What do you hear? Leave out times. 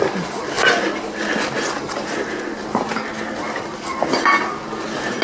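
Footsteps on rubble and broken tiles.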